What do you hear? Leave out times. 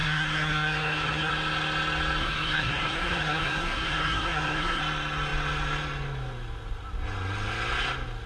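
Off-road pickup truck's engine revving hard as it climbs a muddy slope.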